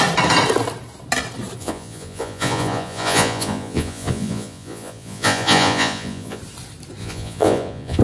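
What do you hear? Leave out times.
Porcelain Villeroy & Boch Christmas plates clinking against one another as they are lifted and stacked, with cardboard packing separators rustling and scraping in bursts as they are pulled out.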